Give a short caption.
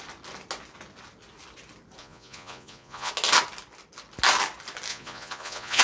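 Clear plastic wrapping crinkling and rustling as it is handled and pulled on around a speaker box.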